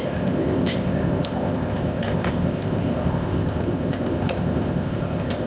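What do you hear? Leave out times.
Eating at the table: metal chopsticks clicking lightly against dishes a few times, with mouth and chewing noises, over a steady low hum of the room.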